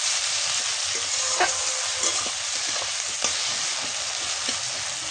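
Onions and crushed garlic sizzling in hot oil in an aluminium kadai while a flat metal spatula stirs them. The spatula scrapes and clicks sharply against the pan a few times.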